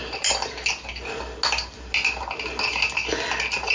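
Metal spoon stirring a wet mixture of gelatin, milk and honey in a ceramic bowl. It clinks sharply against the bowl twice early in the stirring, then scrapes and clinks more quietly.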